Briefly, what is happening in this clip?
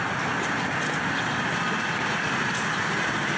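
Steady hum of city traffic in the background, with a few faint clicks.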